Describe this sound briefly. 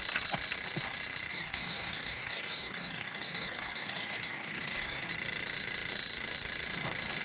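Mechanical alarm clock ringing steadily and shrilly.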